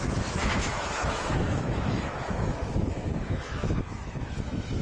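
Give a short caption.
Radio-controlled T-45 Goshawk model jet flying past.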